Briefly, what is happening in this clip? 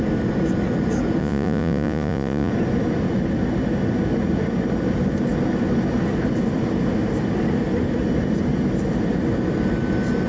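Steady cabin noise inside an Airbus A321 in flight on approach: the low, even rush of the jet engines and airflow heard from a window seat, with a faint thin whine above it.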